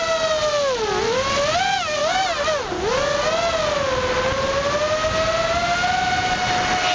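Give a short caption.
Racing quadcopter's brushless motors and props whining, the pitch rising and falling constantly with the throttle.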